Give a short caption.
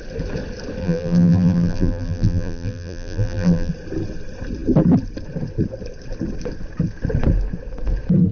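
Underwater sound picked up by a camera in its housing: muffled, low, rumbling water noise from the diver swimming and moving, with scattered short clicks and knocks.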